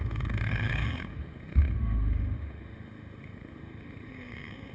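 Dirt bike engine running: a loud low rumble for the first second or so, a sharp knock at about two seconds with a second short rumble, then a quieter steady run.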